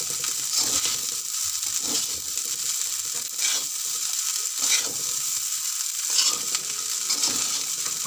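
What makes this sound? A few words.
stir-frying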